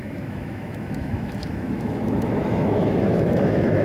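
A low engine rumble that grows steadily louder, as of a motor vehicle approaching, with a few faint ticks.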